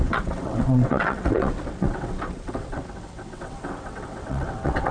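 Irregular clicks and knocks, thickest in the first two seconds, then fainter with a few more knocks near the end, as of objects being handled inside a car.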